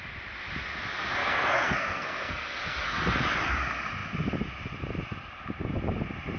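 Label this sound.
wind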